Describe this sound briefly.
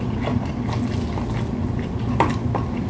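Close-miked chewing and mouth sounds of a woman eating bibimbap (rice mixed with sautéed vegetables) by the spoonful, with many small scattered clicks from mouth and spoon against the stainless steel bowl. A faint steady low hum runs underneath.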